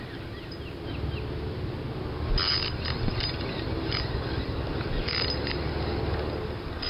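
Small spinning reel, a Kenzi Destroy 1000, being cranked to retrieve line: a faint whir with a few short, sharp high clicks in the second half, over a low steady rumble.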